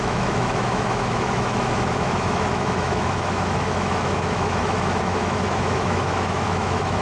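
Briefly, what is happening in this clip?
Cessna A150M Aerobat's four-cylinder Continental O-200 engine and propeller running steadily in cruise-descent, heard inside the cabin with airflow noise. Its low drone shifts pitch slightly a couple of times as power is adjusted on the approach.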